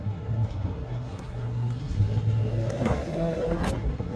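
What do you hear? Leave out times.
A muscle car's V8 engine idling with a low rumble, with voices around it.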